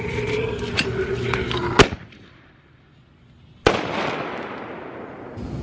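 Handheld firework mortar tube firing. The lit fuse hisses for about two seconds, then the shell launches with a very loud bang. A second sharp bang about two seconds later trails off in a fading hiss.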